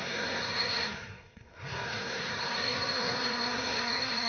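Handheld immersion blender's motor running in a pot of squash soup, pureeing it. About a second in it is switched off and winds down, then it starts again a moment later and runs steadily.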